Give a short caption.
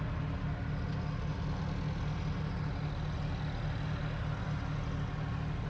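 Ford 6.2-litre six-cylinder diesel engine of a 1970 County 1004 Super Six tractor idling steadily, heard up close.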